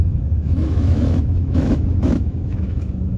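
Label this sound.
handling noise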